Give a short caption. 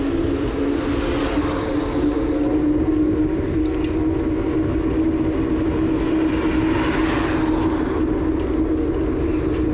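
Motorbike engine running at a steady cruising speed, one even drone, with wind rushing over the microphone.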